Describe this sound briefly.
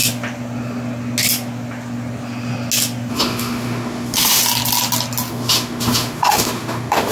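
Small tablets clicking and rattling against hard plastic as they are handled from a prescription bottle and dropped into the compartments of a plastic weekly pill organizer: a few single clicks.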